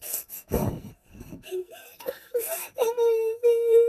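A dog whimpering and whining: short snorts and sniffs first, then a wavering whine that settles into two long, steady wails near the end.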